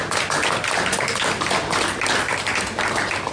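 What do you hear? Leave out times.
Audience applause: many hands clapping quickly and unevenly, starting all at once.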